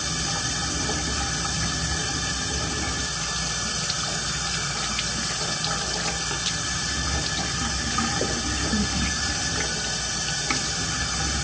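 Water running steadily from a bathroom sink tap into the basin.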